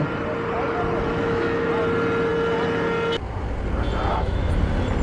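A vehicle horn held on one steady tone for about three seconds, cutting off suddenly, over road traffic; after it, a low rumble of wind and engine.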